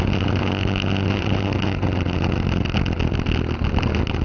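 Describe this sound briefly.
Briggs & Stratton LO206 single-cylinder four-stroke kart engine running under race load, heard onboard, its note rising and falling again and again as the driver goes on and off the throttle through the corners.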